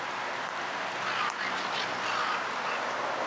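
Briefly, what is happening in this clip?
Steady rain falling, an even hiss, with a couple of brief sharp clicks.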